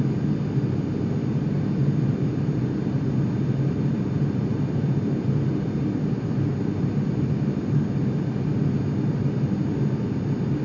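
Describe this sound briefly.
Turboprop airliner's engine and propeller drone, heard from inside the passenger cabin, loud and steady in flight shortly after takeoff.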